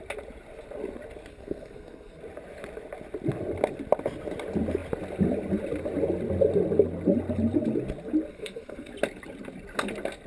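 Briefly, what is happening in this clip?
Muffled underwater sound picked up by a camera submerged in a swimming pool.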